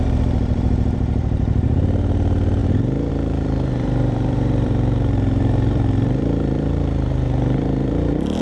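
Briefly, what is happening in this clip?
KTM 1290 Super Adventure S V-twin motorcycle engine running at low speed, its note rising and falling with throttle and gear changes.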